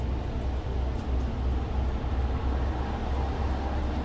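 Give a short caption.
Interior of a Scania OmniLink bogie bus driving at speed: the biodiesel engine's low steady drone together with road and tyre noise, heard inside the passenger cabin.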